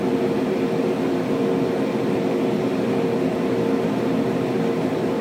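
Steady machine hum: an even hiss with one constant droning tone, unchanging throughout.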